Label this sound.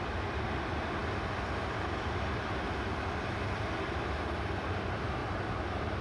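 jet aircraft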